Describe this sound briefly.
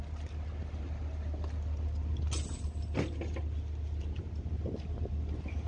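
Tuna fishing vessel's engine and deck machinery running with a steady low drone while a brailer of fish is hoisted aboard.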